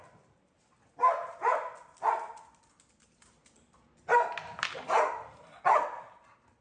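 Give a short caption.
A dog barking loudly in short runs of two or three barks, about ten in all, with brief pauses between the runs. It is barking up at its owner, demanding the food she has just offered.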